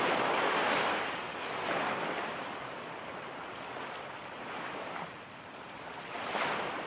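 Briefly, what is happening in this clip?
Ocean surf.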